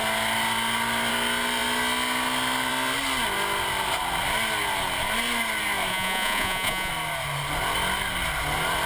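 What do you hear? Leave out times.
Suzuki Swift Sport rally car's 1.6-litre four-cylinder engine at high revs on a gravel stage, heard from the front bumper over a steady rush of tyre and wind noise.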